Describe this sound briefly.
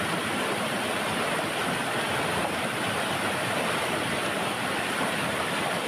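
Fast-flowing stream rushing over rocks: a loud, steady rush of water.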